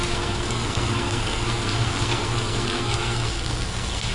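A steady, even hiss over a low hum, with a couple of faint clicks, one just after the start and one near the end.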